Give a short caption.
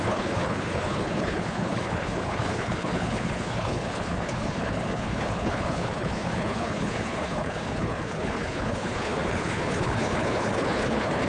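Motorboats running at speed through choppy inlet water: a steady rush of surf and spray with an engine drone beneath, and wind on the microphone.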